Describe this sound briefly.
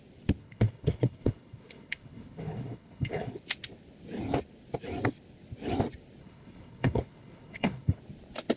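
Clicks, knocks and scraping from a Hapstone T1 clamp-type knife sharpening jig and a steel chef's knife being handled.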